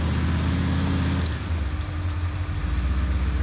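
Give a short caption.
Ford Bronco's engine working under load as it drives through deep snow, with two surges of throttle.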